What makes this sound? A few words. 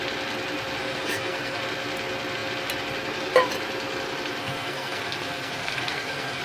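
drilling machine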